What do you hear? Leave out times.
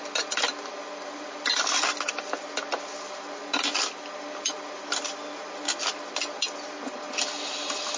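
Dishes and utensils clinking and knocking against each other and a stainless-steel sink as they are washed by hand, with the tap running in two short spells, over a steady hum.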